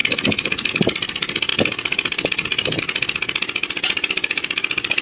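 Small engine running steadily with a fast, even beat.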